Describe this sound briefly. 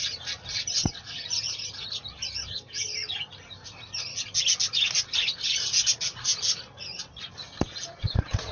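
Parrot chicks chirping continuously in quick, high-pitched begging calls.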